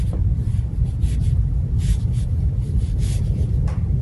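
A large Chinese painting brush (a Big Full Moon brush) loaded with ink, dabbing and stroking on Pi rice paper: about ten short, soft swishes of bristles on paper, over a steady low room hum.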